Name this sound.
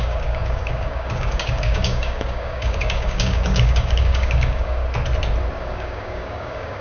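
keyboard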